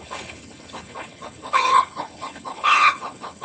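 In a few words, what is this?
chicken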